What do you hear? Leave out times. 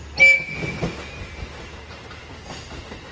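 KiHa E130-series diesel railcar pulling away from the platform: its diesel engine drones low, shifting in steps, with faint wheel squeal, and the sound fades steadily as the train moves off.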